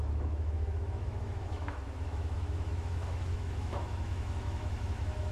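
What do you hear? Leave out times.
Pickup truck.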